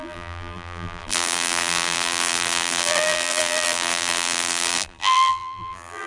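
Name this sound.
train horn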